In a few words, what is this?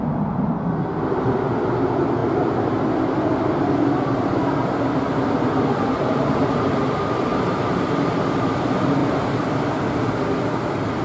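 metro train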